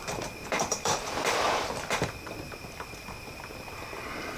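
A few sharp clicks and taps on a laptop in the first couple of seconds, then quiet room tone with a faint steady high tone.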